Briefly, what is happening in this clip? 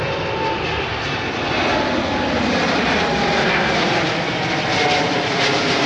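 Boeing 787 jet climbing out after takeoff and passing overhead: a steady jet rumble builds.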